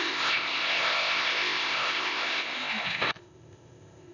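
Electric kitchen mixer grinder running with a wet chutney of hog plum and red chillies in its small jar, a steady high motor whine. About three seconds in it is switched off and the whine drops in pitch and stops.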